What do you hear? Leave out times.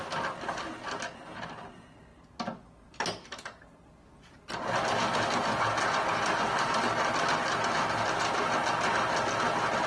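Two sharp clicks.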